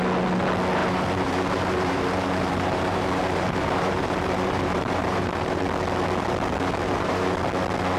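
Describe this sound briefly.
Airboat's engine and large rear propeller running steadily at cruising speed, a loud, even drone.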